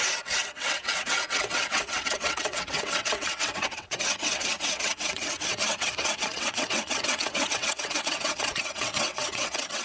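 Hand saw cutting through a wooden log, fast, steady back-and-forth strokes with a brief break about three and a half seconds in.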